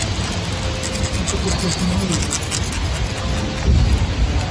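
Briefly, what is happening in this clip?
A kitten's claws scratching and patting at a weathered wooden bench, light scratchy clicks over steady outdoor background noise.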